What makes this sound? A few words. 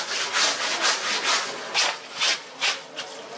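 scrub brush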